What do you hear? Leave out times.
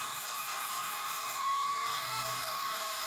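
Falcon handheld rotary tool running at high speed with a small abrasive grinding stone, grinding a metal multitool adapter piece. A steady high whine that dips in pitch briefly several times and recovers as the stone bears on the metal.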